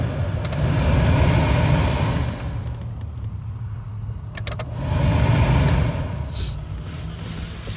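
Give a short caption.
Dashboard blower fan being run as a check after a blower motor resistor replacement, over a steady low hum.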